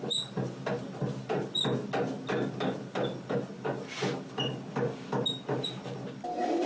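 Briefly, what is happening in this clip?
A quick run of clicks as the bandsaw's upper blade guide is cranked down.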